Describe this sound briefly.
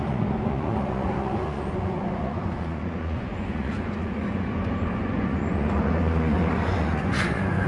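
Steady low mechanical hum of an engine or motor running, over outdoor background noise.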